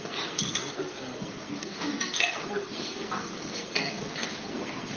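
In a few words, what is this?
glasses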